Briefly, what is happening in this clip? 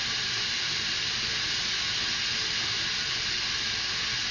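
A steady, even hiss that does not change at all.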